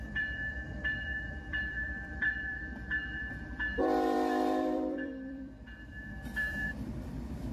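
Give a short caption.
CN ES44AC locomotive's Nathan K5HL horn sounding a short blast.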